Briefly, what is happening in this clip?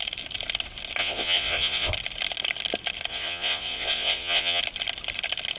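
Underwater crackle of many sharp clicks, picked up by a camera held under the water over a kelp and seagrass reef.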